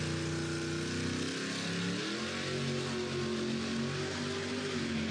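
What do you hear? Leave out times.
A drag car's engine running hard as the car launches and pulls away down the strip.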